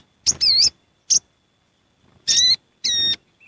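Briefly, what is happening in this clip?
Olive-backed sunbirds (sogok ontong) calling together, the busy chatter of a gathered group. Rapid high chirps and bouncing, trilled notes come in quick bursts.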